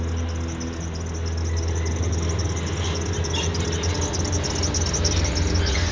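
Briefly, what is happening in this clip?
Crickets trilling in a fast, pulsing night chorus over a low steady hum.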